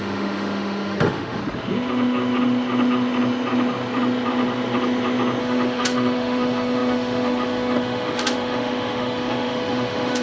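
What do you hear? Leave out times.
Sidewinder 3D printer starting a print: its stepper motors hum at steady pitches while the print head travels down to the bed.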